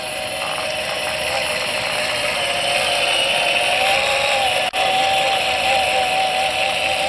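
A 12-volt motor overvolted to 32 volts spinning a fire tornado rig's wire-mesh cage, a steady whine whose pitch wavers slightly, over a steady rushing noise from the burning flame column. The sound drops out for an instant about four and a half seconds in.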